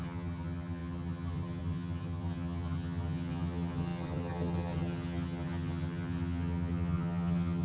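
Road traffic: a motor vehicle's engine running close by over a steady low rumble, its pitch shifting about halfway through and then holding steady toward the end.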